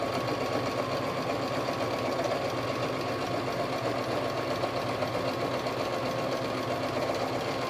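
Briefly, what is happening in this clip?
Electric domestic sewing machine running steadily, its needle stitching a tight zigzag through fabric.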